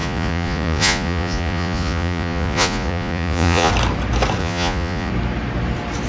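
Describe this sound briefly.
Cardboard game standees in clear plastic bases handled and set down on a pile of bagged pieces.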